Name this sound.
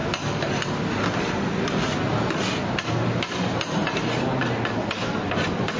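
kitchen utensil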